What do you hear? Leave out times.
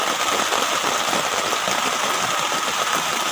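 Heavy rain falling on a tent, heard from inside: a dense, steady patter of countless drops on the fabric.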